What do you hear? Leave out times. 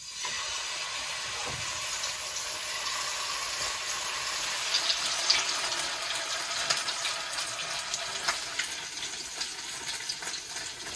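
Pancakes frying in a pan of hot oil on a gas stove.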